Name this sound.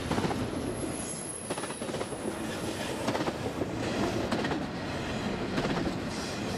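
freight train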